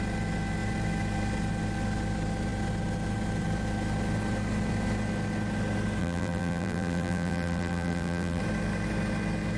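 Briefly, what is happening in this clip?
Helicopter in steady flight, heard from inside the cabin: an even drone of rotor and engine with a few constant high tones over it.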